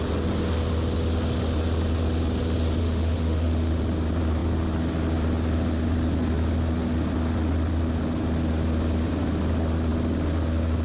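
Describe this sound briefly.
Cessna 140A's four-cylinder piston engine and propeller running steadily, a loud, even drone with a deep hum and a broad hiss over it.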